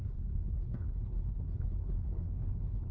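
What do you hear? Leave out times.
Steady rumble of an electric Volvo EX30's tyres on cobblestones, heard from inside the cabin.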